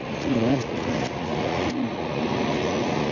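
Jet airliner passing overhead: a steady rushing engine roar.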